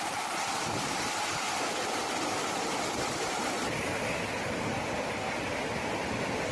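Muddy floodwater rushing in a steady torrent.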